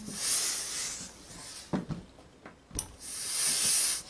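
Steam iron hissing as it releases two long bursts of steam onto fabric, each over a second long, with a couple of short knocks between them.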